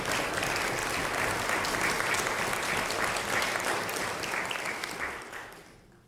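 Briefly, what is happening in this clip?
Audience applauding.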